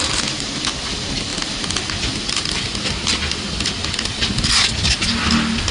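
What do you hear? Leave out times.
Polystyrene foam being pressed, rubbed and broken into a small dish: scattered short crackling and tearing sounds at irregular intervals.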